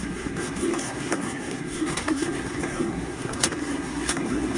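A few sharp metal clicks and ticks, spaced a second or so apart, the loudest in the middle, as the fan clutch is turned by hand onto the water pump pulley hub of a Ford 4.0 SOHC engine. A steady low hum runs underneath.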